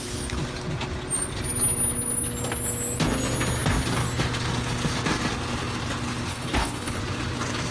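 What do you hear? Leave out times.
Sterling LT7500 rear-loader garbage truck running steadily at the curb, with sharp metallic knocks from the Heil PakMor hopper as trash is loaded.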